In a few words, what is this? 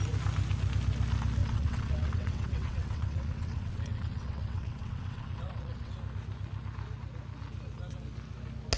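car engine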